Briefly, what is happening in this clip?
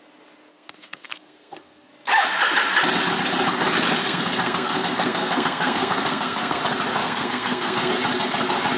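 A few clicks.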